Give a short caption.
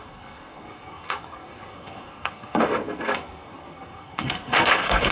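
Handling noises.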